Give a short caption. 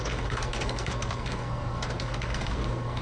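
Typing on a computer keyboard.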